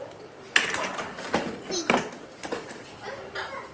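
Plastic ride-on toy car clattering and knocking as it is driven over a hard tiled floor toward the camera. The knocks start suddenly about a second in, and a child's voice sounds briefly amid the clatter.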